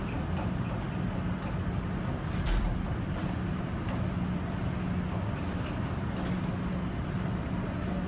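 Steady low mechanical hum over a wash of background noise, typical of docked ships' machinery, with a single knock about two and a half seconds in.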